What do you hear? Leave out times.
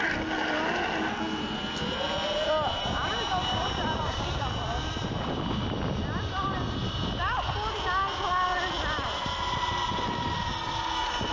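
Heavy wind rush on the microphone while riding a Sur-Ron Light Bee X electric dirt bike in eco mode.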